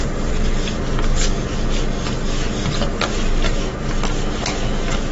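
Football trading cards being handled and flipped through, with a few faint, scattered clicks from the cards.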